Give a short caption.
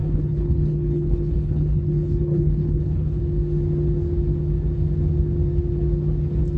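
Airbus A320 jet engines running at a steady power setting, heard as a steady low drone with a constant hum that does not change in pitch.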